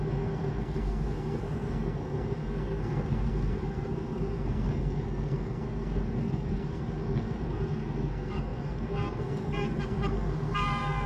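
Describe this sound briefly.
Steady wind rush over the microphone of a camera on a road bike at racing speed, about 46 km/h.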